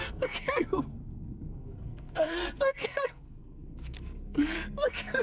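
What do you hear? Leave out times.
Several short bursts of voice, gasps and unclear words, over the low rumble of a car cabin while driving slowly.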